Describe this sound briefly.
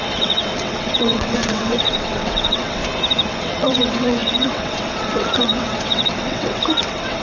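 Night-time ambience.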